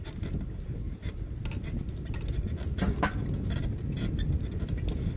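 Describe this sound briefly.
Wind buffeting the microphone and road rumble from riding along a path.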